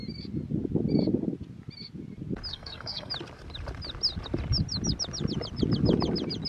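Rustling and crackling in grass and dry leaves, with quail chicks peeping a couple of times a second. About two and a half seconds in this gives way to a fast run of short, falling high chirps, about five a second, over continued rustling.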